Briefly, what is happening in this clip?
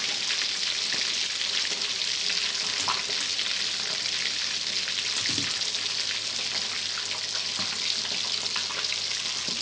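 Sun-dried red tilapia deep-frying in hot oil in a wok, a steady sizzling hiss with occasional light clicks and pops.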